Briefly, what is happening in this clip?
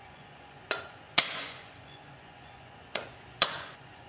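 A knife knocking on an ostrich egg's thick shell to crack it open.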